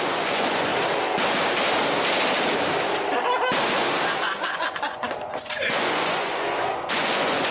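A fully automatic firearm firing long bursts of rapid shots, with brief breaks near the middle.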